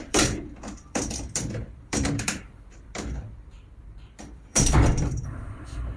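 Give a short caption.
A cat clambering on a mesh window screen: irregular rattles, taps and knocks of the screen and its frame.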